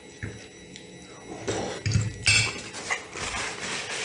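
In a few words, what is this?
chewing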